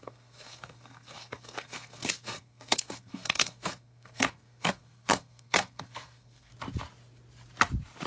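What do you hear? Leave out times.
Light green fluffy slime being stretched, squeezed and poked by hand, giving off many irregular sharp clicks and pops in quick clusters.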